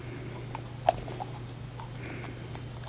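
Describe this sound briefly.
Young jackrabbit suckling milk from a feeding bottle's nipple: irregular small wet clicks and smacks of its mouth, over a steady low hum.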